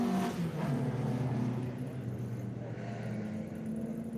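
Air-cooled VW Beetle flat-four engines running as the cars move along the pit lane. The loudest one is close at the start and its pitch drops about half a second in as it goes by, then a steadier, quieter engine sound follows.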